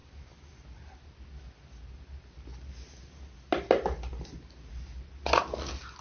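Light plastic clacks as a small toy cooking pot with a lid is handled and set down on a plastic toy stove: two brief clusters of knocks, about three and a half and five seconds in, otherwise near silence.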